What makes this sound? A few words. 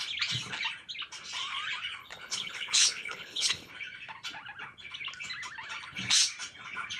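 budgie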